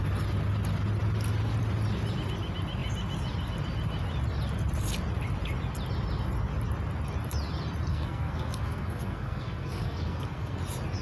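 Outdoor ambience with a bird giving a short, rapid, evenly pulsed trill twice, about two and a half seconds in and again near the end, over a steady low rumble and a few faint clicks.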